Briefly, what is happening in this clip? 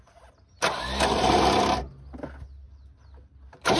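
The 1971 International truck's engine is cranked over by its starter with the valve cover off, to check valve movement.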